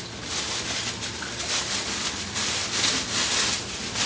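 Rustling and rubbing from ingredients being handled on a table, in an uneven series of strokes.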